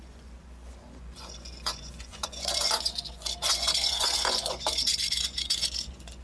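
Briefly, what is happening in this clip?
A kitten playing with a small toy in a metal cage: bursts of light jingling and clinking, several times, with short quieter gaps between.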